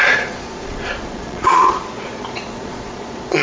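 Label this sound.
breathing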